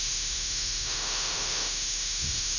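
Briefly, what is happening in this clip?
Electrostatic powder-coating gun spraying high-gloss black powder on compressed air: a steady hiss of air and powder blowing out of the gun.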